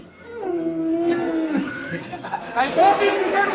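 A voice holding one long drawn-out note that slides down as it begins and drops away about one and a half seconds in, followed by lively vocal sounds without clear words.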